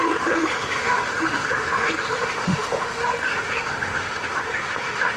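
Raw chicken pieces sizzling and crackling in hot oil with lightly browned sliced onions. It is loudest at the start, just after the meat goes in, then settles to a steadier, quieter sizzle. There is a single low knock about two and a half seconds in.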